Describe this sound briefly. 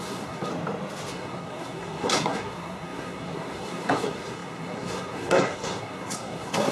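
Steel parts clanking and knocking as they are set and shifted against each other on a metal workbench.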